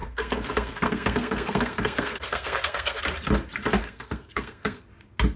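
Wire whisk stirring dry yeast into warm water in a mixing bowl: a fast, continuous clatter of the wires against the bowl, followed near the end by a few separate knocks.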